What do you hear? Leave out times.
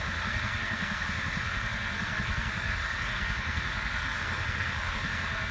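Industrial gas burner running lean, with far too much combustion air and not enough fuel: a loud, steady rush with a fluttering low rumble beneath it. The noise is a sign of lean, unstable combustion.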